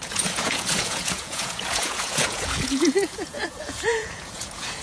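Water sloshing and splashing at a wooden dock, with scattered clicks. About three seconds in there is a short wavering cry, then another rising and falling call.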